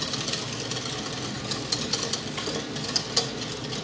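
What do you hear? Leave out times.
Wire whisk beating a liquid in a ceramic bowl: a fast, steady run of clicks as the wires strike the bowl.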